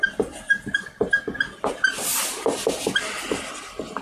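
Dry-erase marker squeaking on a whiteboard as words are written: a quick run of short, high-pitched squeaks and strokes, several a second, with a brief hiss about two seconds in.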